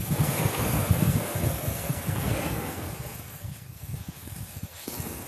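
Snowboard sliding and scraping over soft snow, with wind noise on the microphone. The hiss fades gradually as the board slows.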